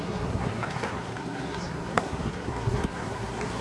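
Wind rumbling on the microphone outdoors, with a faint steady hum and a few light clicks.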